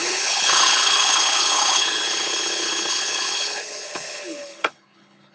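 Pillar drill motor spinning up, then a forstner bit boring into an oak block for about three seconds. The drill slows and winds down, with a single sharp click about four and a half seconds in.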